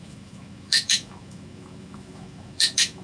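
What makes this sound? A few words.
clicker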